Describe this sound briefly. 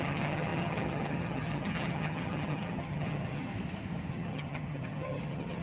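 Vehicle engine and road noise heard from the driver's seat while driving.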